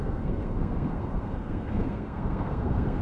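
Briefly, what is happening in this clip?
KTM motorcycle riding along at steady speed: a steady rush of wind and road noise on the helmet microphone, with the engine underneath and no clear engine note.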